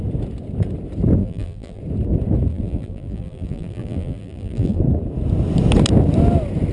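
Downhill mountain bike ridden fast over dirt and rock, heard from a helmet-mounted camera: an uneven rumble of rolling tyres, rattling bike and wind on the microphone, with one sharp knock about five and a half seconds in.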